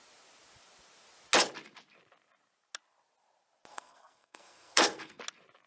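Two shots from a 6mm ARC rifle, about three and a half seconds apart, each a sharp crack that trails off in a short echo.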